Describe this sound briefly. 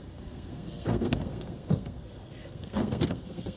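Car driving through floodwater in heavy rain, heard from inside the cabin: a strong low rumble of water and road noise with rain beating on the car and irregular swishes.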